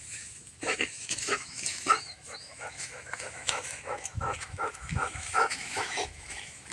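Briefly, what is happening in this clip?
A mine-detection dog sniffing and panting in short, irregular breaths, with scattered small clicks.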